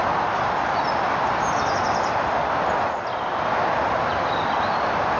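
Steady rushing background noise, even and unbroken, with a few faint, high songbird chirps over it between about one and five seconds in.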